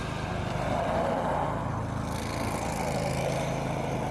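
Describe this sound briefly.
Engine of an Argo Avenger eight-wheel amphibious ATV running as it drives across lake ice.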